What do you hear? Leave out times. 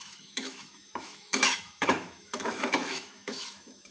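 Steel spatula scraping and knocking against a frying pan while chopped tomato and onion are stirred in oil.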